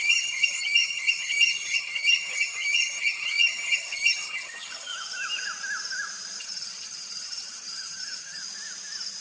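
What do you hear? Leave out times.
Birds chirping and whistling.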